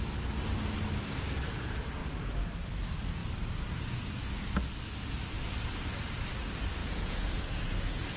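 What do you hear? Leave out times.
City street traffic on a rainy day: a steady low rumble of vehicles.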